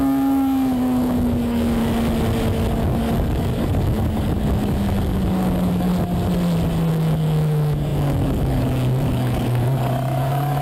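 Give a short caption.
2013 Kawasaki ZX-6R 636's inline-four engine heard onboard at track speed, over wind rush.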